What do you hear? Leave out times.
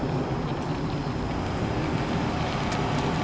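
Chevrolet Uplander minivan driving slowly past at low speed, its engine and tyres a low, steady rumble that builds slightly as it comes closer.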